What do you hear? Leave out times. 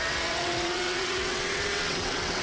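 Kawasaki ZX-10R race bike's inline-four engine accelerating, its note rising steadily in pitch over a heavy rush of wind on the onboard microphone.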